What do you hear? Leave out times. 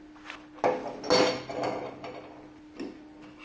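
Stick arc welding with a homemade welder built from a refrigerator compressor's motor windings.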